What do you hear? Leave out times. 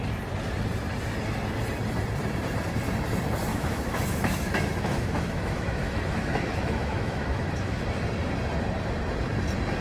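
Empty steel open-top hopper cars of a CSX rock train rolling steadily past, wheels clattering over the rails with a continuous low rumble.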